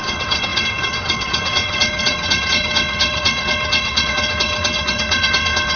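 Railroad grade-crossing warning bell ringing in rapid, regular strokes while the crossing gates lower. The ringing stops abruptly near the end, as the gate arms come down to horizontal.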